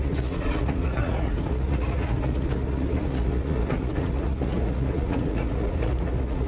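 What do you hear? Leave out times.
North Shore Line 749, an electric interurban car, running along the track, heard from inside the car: a steady low rumble of wheels on rail, with scattered clicks as the wheels cross rail joints and switches.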